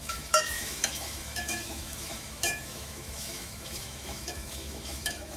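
Marinated prawns sizzling as they fry in hot oil with onion and tomato in a metal pot, while a spatula stirs them and knocks and scrapes against the pot now and then, loudest about half a second in.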